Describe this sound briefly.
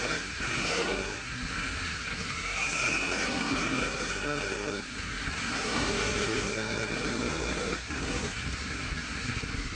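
Husaberg FS650 single-cylinder four-stroke supermoto engine pulling hard through the gears. Its note rises in each gear and drops at every upshift. Late on it settles into a lower, steadier note.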